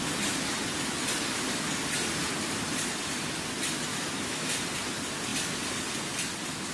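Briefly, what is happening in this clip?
Many cold heading machines running at once, forming screw heads from wire: a steady, dense mechanical din with frequent sharp knocks from the heading strokes.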